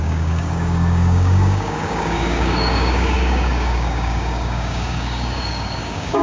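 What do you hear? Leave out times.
Classic diesel transit buses driving off one after another on a wet road: engines running and pulling away, with tyre hiss on wet pavement.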